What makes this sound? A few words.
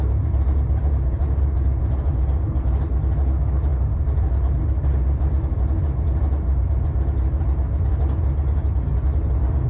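race truck engine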